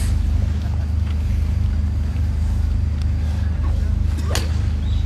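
A golf club striking a ball once on a practice range: a single sharp crack about four and a half seconds in, over a steady low hum.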